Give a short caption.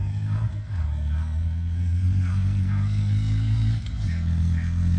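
A dog barks repeatedly.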